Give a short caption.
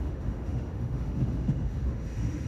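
Autorack freight cars rolling past at close range: a steady rumble of steel wheels on rail with a clickety-clack over the rail joints, and a few brief high squeals from the wheels.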